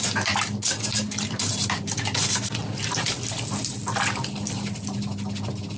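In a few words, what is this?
scrubbing brush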